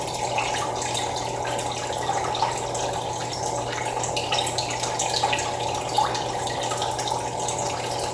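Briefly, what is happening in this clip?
Aquarium filter outflow trickling and dripping into the tank water, steady throughout, over a constant low hum.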